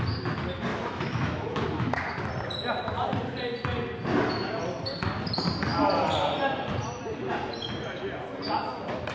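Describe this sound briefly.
Basketball game play on a hardwood gym floor: the ball bouncing repeatedly, mixed with indistinct shouts from the players, all echoing in the large gym.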